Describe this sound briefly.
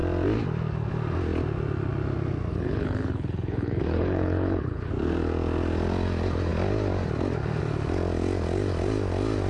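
Dirt bike engine running continuously as it is ridden, its revs rising and falling.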